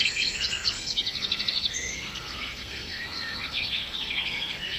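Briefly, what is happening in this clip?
Birdsong.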